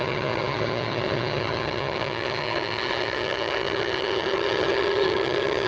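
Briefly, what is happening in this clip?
Boeing 767-300's twin jet engines running at low taxi power as the airliner taxis toward and past.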